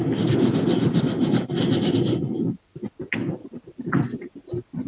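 Paintbrush rubbing back and forth on a ceramic teapot's base: a faint scrubbing for about two and a half seconds, then a few light taps.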